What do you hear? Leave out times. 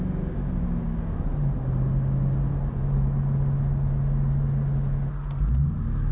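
2000 Ford Mustang GT's 4.6-litre V8 with Flowmaster 40 Series mufflers, heard from inside the cabin on the road: the engine note climbs in pitch several times as the car accelerates and drops back at each upshift.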